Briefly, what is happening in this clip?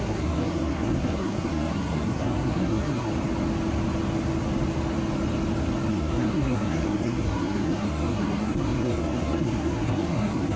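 Steady airliner cabin noise inside a Boeing 777-200ER: an even rushing with a constant hum that holds unchanged throughout.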